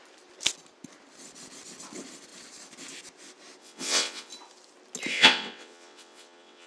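Chef's knife slicing through a log of sablé cookie dough and knocking down onto the silicone baking mat beneath: a sharp knock under a second in, then two louder cuts about four and five and a half seconds in, the second ending in a hard knock, with soft rustling of gloved hands on the dough between.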